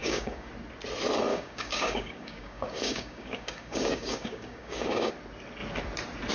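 A person slurping up spicy cold noodles (bibim-guksu) in a series of short, noisy slurps, the loudest about one and a half seconds in.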